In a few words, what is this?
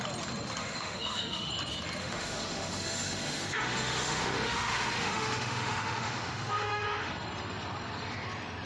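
traffic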